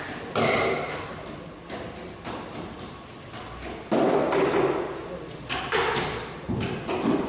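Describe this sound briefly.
Repeated banging on a wooden stage-set door: a dozen or so uneven thuds in clusters, echoing in the hall.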